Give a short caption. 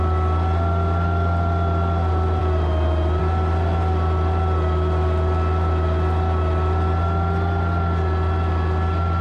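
Oliver 77 tractor's six-cylinder engine running steadily under load while pulling a plow, a constant low drone with a steady higher whine over it.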